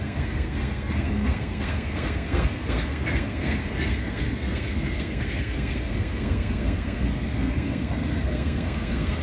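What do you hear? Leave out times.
Freight cars of a long CSX manifest train (boxcars, tank cars and covered hoppers) rolling past close by: a steady rumble of steel wheels on the rails, with a run of clicking as the wheels pass.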